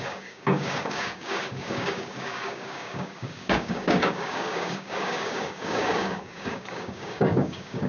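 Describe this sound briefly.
Household things being handled: irregular knocks, scrapes and rustling as bedding and a wooden chest are moved and shoved into plastered wall niches, and a cloth rubs the wall.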